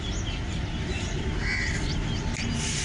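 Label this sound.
birds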